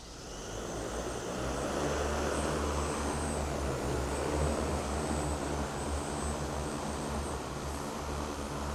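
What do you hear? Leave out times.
Eight large T-Motor U8II brushless motors spinning 28-inch carbon-fibre propellers on a heavy octocopter during its first free flight.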